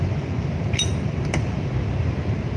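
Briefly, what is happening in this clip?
Three sharp clicks from a cigarette lighter being opened and struck to light a cigarette, the first with a brief metallic ring.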